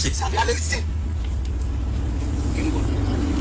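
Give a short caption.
Steady low rumble of a car driving at highway speed, heard from inside the cabin, with voices talking now and then over it.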